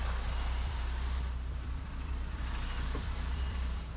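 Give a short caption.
HGV's diesel engine running steadily at low revs while the articulated lorry reverses.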